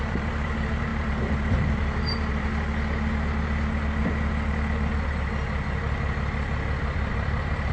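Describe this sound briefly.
A vehicle engine runs steadily.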